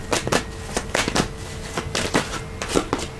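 Tarot cards being shuffled by hand: a run of soft, irregular flicks and taps.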